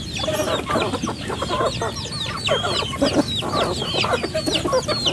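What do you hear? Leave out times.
A flock of chickens, hens, roosters and chicks, clucking and calling steadily, with many short high chirps over the clucks.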